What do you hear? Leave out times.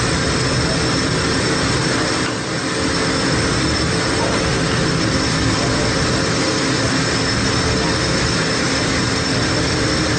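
Okuma Millac 800VH machining center spindle running at a steady speed with a small drill in its tool holder.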